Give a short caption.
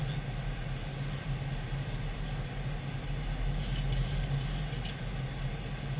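Steady cockpit noise of a Boeing 737 in flight on approach: airflow and engine noise with a strong low drone.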